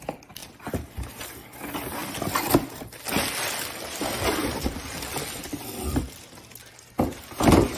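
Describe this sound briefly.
Cardboard box and plastic wrapping being handled.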